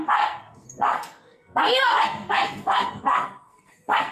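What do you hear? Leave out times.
Pug barking in runs of short barks, several in quick succession.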